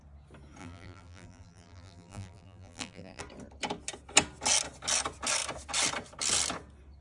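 Ratchet wrench being worked in short strokes, its pawl clicking in quick runs about two or three times a second, starting about two and a half seconds in and stopping about six and a half seconds in.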